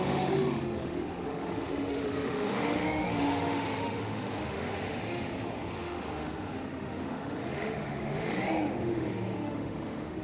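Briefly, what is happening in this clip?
A field of winged 360 sprint cars racing on a dirt oval, their V8 engines running loud together. The pitch keeps rising and falling as the cars circle and pass close by.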